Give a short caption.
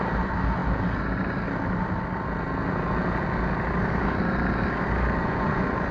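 Coleman minibike's small single-cylinder engine running at steady throttle while riding, heard from the bike itself, with its note dipping briefly a few times.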